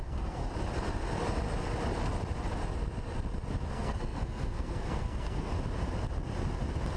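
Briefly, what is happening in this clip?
Go-kart engine running on track under throttle, heard from a camera mounted on the kart; loud and steady, with small shifts in the engine note through the corners.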